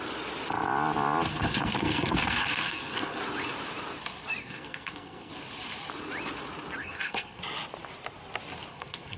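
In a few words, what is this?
elephant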